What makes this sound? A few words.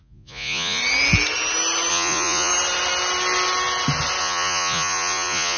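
rotary tool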